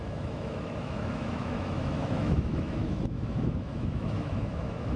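A Toden Arakawa Line streetcar approaching on its track: a steady low rumble of wheels on rails and running gear that grows slightly louder as it nears.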